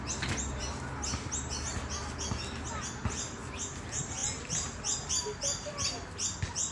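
Rapid, evenly repeated high chirping, about three chirps a second, over a low rumble. A few sharp knocks come through, the loudest near the end.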